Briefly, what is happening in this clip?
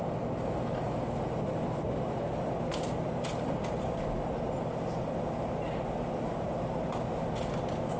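Steady hum and whoosh of commercial kitchen machinery, with a few soft clicks as raw beef is threaded onto bamboo skewers over a steel tray.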